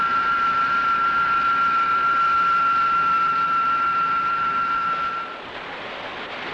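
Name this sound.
engine room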